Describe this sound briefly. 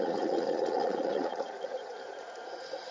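Scuba diver breathing through a regulator, heard underwater through the camera housing.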